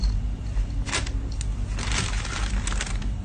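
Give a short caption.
Thin plastic carrier bag crinkling and rustling as a kitten moves about inside it: irregular spells of crackles with a few sharp snaps, over a steady low hum.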